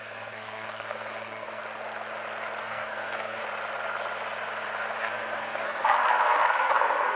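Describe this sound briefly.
Military helicopter's rotor and turbine engines, loud and close.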